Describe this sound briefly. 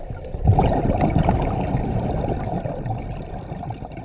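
Underwater bubbling and rushing water from a diver's exhaled air rising from a mini scuba tank's mouthpiece.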